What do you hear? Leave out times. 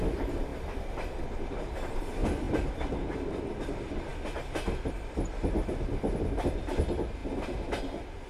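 Passenger train carriage rolling over the track, with a steady rumble and irregular clicking of the wheels over rail joints and switches.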